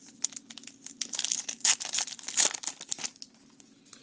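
Trading-card pack wrapper crinkling and tearing as a pack is ripped open: a quick run of crackles, loudest about two seconds in, dying away after about three seconds.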